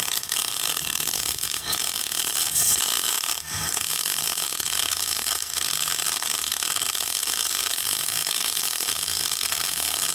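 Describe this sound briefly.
Electric arc welding on steel, tacking a sleeve into a shipping container's corrugated wall.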